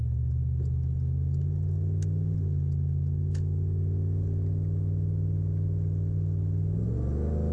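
Pickup truck's LS V8 engine pulling hard under heavy throttle, heard from inside the cab, its pitch climbing near the end as the revs rise.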